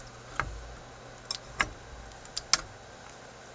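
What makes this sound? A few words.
pliers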